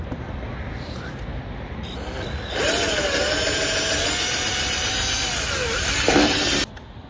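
Black & Decker cordless drill running as it drills into the plastic bumper, for about four seconds from two and a half seconds in; its whine sags in pitch just before it stops, with a short extra burst near the end. Before it, a few clicks and handling rustle.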